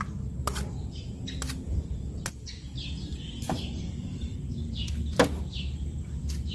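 Scattered sharp taps and clinks of a metal scoop and spoon against the stainless steel containers of a taho cart and plastic cups, the loudest about five seconds in, with birds chirping.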